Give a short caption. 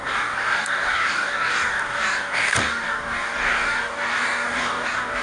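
A flock of crows cawing overhead, many harsh calls overlapping continuously.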